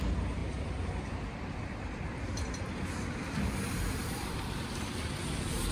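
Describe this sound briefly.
Alexander Dennis Enviro400 double-decker diesel bus driving past at close range and pulling away, a low engine rumble over street traffic.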